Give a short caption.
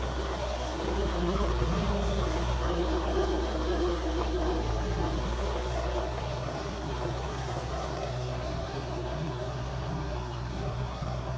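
Diesel engine of a Kubota M6040SU tractor running steadily while it pulls a rotary tiller through mud.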